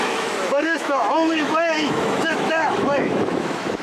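People's voices, not clearly worded, over the steady noise of road traffic passing close by.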